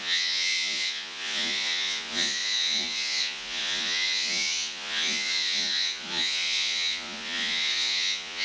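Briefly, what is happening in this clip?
A newborn piglet squealing high-pitched and repeatedly while it is held and handled.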